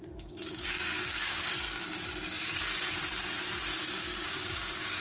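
Sirloin steak laid into hot olive oil in a nonstick frying pan: the oil breaks into a loud sizzle about half a second in and keeps sizzling steadily.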